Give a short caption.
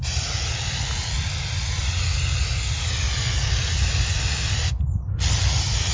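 Aerosol can of spray-on rubber coating hissing as it is sprayed onto a latex prop, in many short bursts broken by brief pauses.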